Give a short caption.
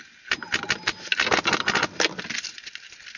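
Workshop handling noise: scattered clicks, taps and rattles of tools and wood being moved on a bench.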